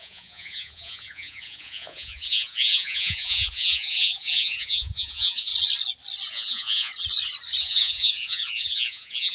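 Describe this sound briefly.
A flock of small birds at their holes in a mud-brick wall, chirping and chattering nonstop with many calls overlapping.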